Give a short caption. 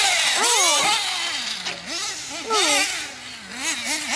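Reds R5T nitro engine in a Losi 8ight-T 3.0 1/8-scale truggy, revving up and down with the throttle as it is driven round a dirt track.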